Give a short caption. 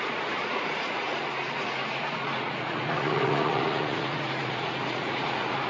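Heavy rain falling steadily, a constant hiss.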